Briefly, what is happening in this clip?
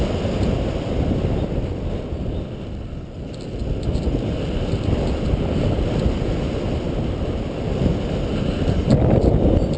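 Wind rushing over the microphone during paraglider flight: a loud, low rumbling noise that swells and eases in gusts.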